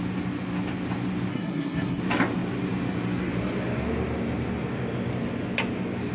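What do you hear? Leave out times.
A steady machine hum made of several low, even tones, with scattered light clicks and knocks from time to time.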